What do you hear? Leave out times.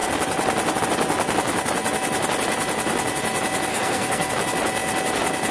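Bell UH-1 "Huey" helicopter in flight, heard from inside the cabin: steady rotor and engine noise with a constant high whine.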